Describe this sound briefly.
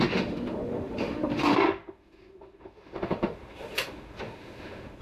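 Foosball table in play: plastic figures striking the ball, rods sliding and spinning, and the ball knocking against the table's walls, in bursts of rapid clacks and rattles with short pauses between.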